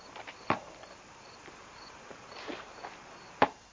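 Two sharp knocks of a basketball on a driveway hoop: a light one about three-quarters of a second in and a louder one near the end, over steady hiss.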